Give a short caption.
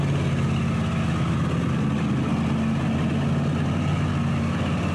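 Engine of a lifted Chevrolet crew-cab pickup on giant mud tyres running at low, steady revs as the truck crawls through muddy water.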